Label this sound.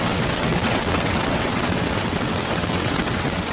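jet engine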